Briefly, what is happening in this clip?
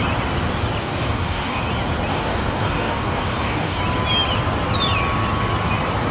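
A distant radio-controlled model airplane's motor, a thin steady whine that slowly drifts in pitch as the plane moves.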